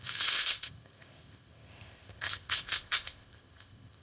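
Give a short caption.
Plastic pyraminx puzzle being turned quickly by hand.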